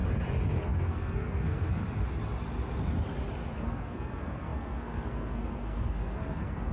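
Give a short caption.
Busy city road traffic: cars and buses running past in a steady wash of noise.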